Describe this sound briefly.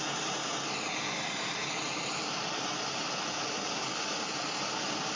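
Handheld gas torch burning with a steady hiss while its flame heats a brass fitting for soldering.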